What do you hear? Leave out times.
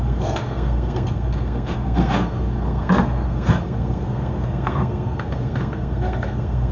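Hands handling the plastic filter parts and air hose inside an empty glass fishbowl.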